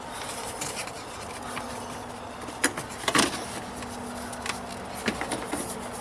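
Hands working at a stuck hose fitting in a car's engine bay: scattered clicks, knocks and rubbing of plastic and rubber parts, a few sharper knocks about two and a half to three seconds in. A faint steady hum lies underneath through the middle.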